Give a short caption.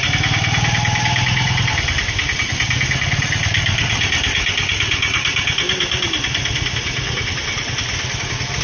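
An engine idling steadily.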